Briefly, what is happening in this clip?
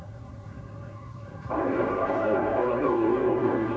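Union Pacific freight train approaching and passing.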